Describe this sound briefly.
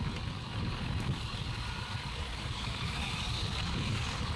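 Wind buffeting the microphone over the low rumble of a vehicle riding along a road, most likely a motorcycle.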